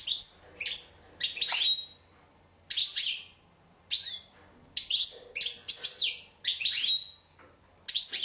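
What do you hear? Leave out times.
Caged finches, European goldfinches kept with canaries, singing.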